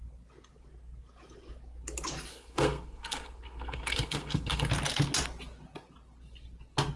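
Typing on a computer keyboard: a quick run of key clicks with one sharper, louder click about two and a half seconds in, then a couple of single clicks near the end.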